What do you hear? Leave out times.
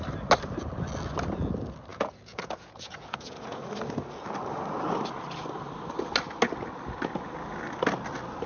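Skateboard wheels rolling over a concrete skatepark surface, broken by repeated sharp clacks of the board being popped and landing.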